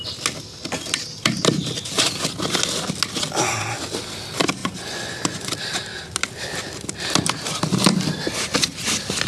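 Black corrugated plastic drain-pipe tee being pushed and twisted by hand onto a pipe in a tight fit: a run of irregular clicks, creaks and scrapes from the plastic ridges and soil, with a few duller knocks.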